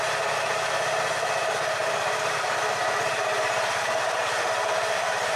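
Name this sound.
scooter engine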